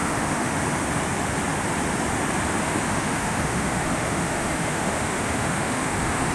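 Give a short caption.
Steady rush of a creek running over small rock cascades, an even watery hiss with no change throughout.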